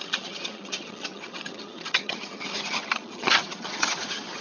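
Sheets of old paper instructions being unfolded and leafed through by hand: an irregular crackly rustling with small snaps of paper.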